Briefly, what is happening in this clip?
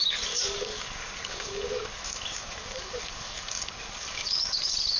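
Small birds chirping and twittering on and off, faint, with scattered soft clicks from a guinea pig chewing lettuce.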